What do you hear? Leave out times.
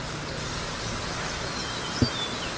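Outdoor background.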